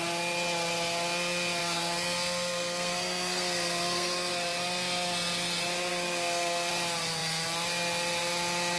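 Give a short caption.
Chainsaw on a Logosol F2 chainsaw mill running under load, ripping lengthwise through a log: a loud, steady drone, its pitch dipping slightly now and then.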